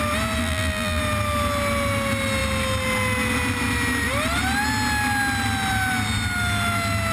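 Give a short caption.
Fire engine siren sounding over the truck's engine and road noise. The siren's pitch jumps up quickly and slides slowly back down again and again.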